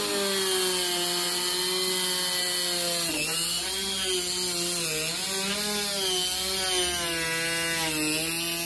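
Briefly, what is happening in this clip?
Dremel rotary tool running at speed while its bit mills slots in a fiberglass hull through a brass guide template.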